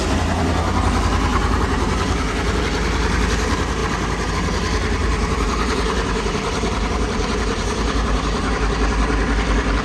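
A heritage diesel locomotive's engine running steadily with a low hum as it pulls a train of vintage carriages away.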